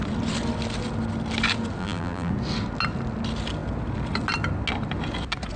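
Spent lumps of charcoal clinking as metal fire tongs pick them from the ash bed and drop them into a metal charcoal pot to be saved. There are several sharp clinks at irregular intervals, the loudest about halfway through.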